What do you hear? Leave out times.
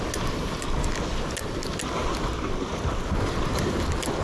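Wind buffeting the microphone in a steady low rumble over an even hiss of sea wash, with a handful of sharp clicks scattered through.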